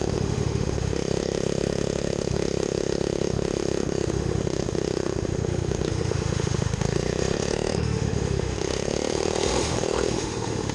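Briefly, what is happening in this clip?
Mini bike's small engine running at speed.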